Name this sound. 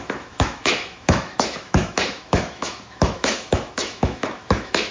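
soccer ball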